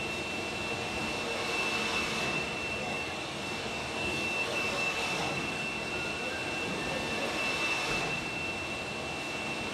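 High-speed top-loader pick-and-place robot running its cycle: a steady machine hiss with a constant high whine, swelling about every three seconds as it repeats its moves.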